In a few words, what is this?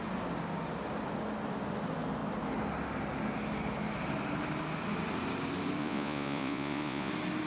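fire engine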